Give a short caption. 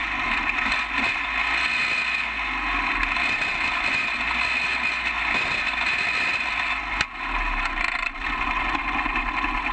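Champ kart's small engine running steadily at low speed, heard close up from an onboard camera mounted on the kart, as it rolls off the dirt track through the pits.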